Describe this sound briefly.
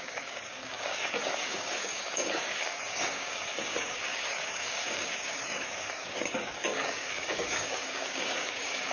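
Onions, green chillies and pieces of fish fat sizzling in oil in an iron karahi.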